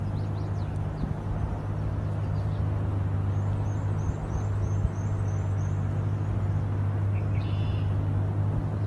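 Woodland ambience with faint birdsong: a few short chirps early, then a quick run of about ten high repeated notes, and a short call near the end. Under it, a steady low hum and a soft wash of noise.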